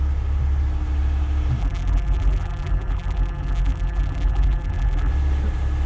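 Heavy diesel engine of a 50-ton rotator tow truck running steadily at a constant speed during a lift: a deep, even rumble with a steady hum above it.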